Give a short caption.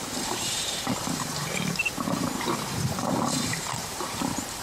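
Lions growling faintly and on and off, low rumbling snarls typical of a pride squabbling over a kill.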